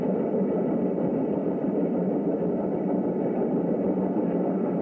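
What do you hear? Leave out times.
Steady mechanical whirring noise at an even level throughout, with no chuffing beats or separate events.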